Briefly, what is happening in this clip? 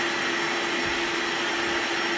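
Hoover Onepwr Spotless Go cordless spot cleaner's suction motor running steadily, a constant rush of air with a steady whine, while extracting sprayed and scrubbed cleaning solution from an upholstery stain.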